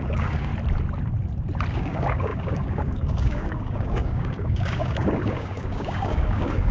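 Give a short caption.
Kayak being paddled: a double-bladed paddle dipping and splashing and water rushing along the hull, with wind buffeting the microphone.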